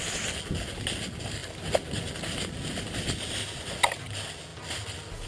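Hurried movement over dry leaf litter: rustling and crunching footsteps with gear and handling noise on a camera mounted on the player or his gun. A few sharp clicks stand out, about two and four seconds in.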